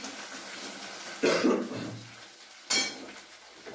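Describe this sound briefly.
Scattered light knocks and clatter of small hard objects.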